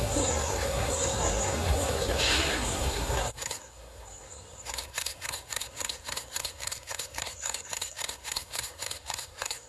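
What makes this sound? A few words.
camera shutter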